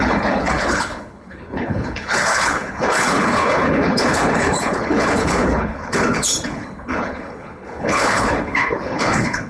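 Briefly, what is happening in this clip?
Demolition machine with a big hydraulic shear working scrap metal.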